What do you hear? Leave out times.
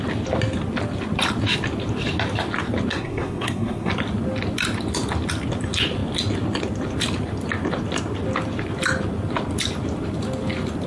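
Close-up eating sounds: chewing and mouth sounds of soft food, with frequent light clicks of chopsticks and a spoon against a bowl and pot.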